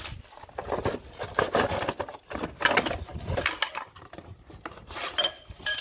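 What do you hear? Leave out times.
Hard plastic outboard motor-mount parts being pulled out of a cardboard box and set down on stone paving: irregular clattering knocks and cardboard scraping, with a few short clinks and rustling of packaging.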